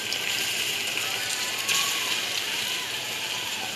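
Cornstarch-coated firm tofu sizzling steadily in hot oil in a frying pan, the sizzle growing a little brighter about two seconds in.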